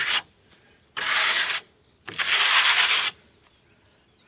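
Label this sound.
rubbing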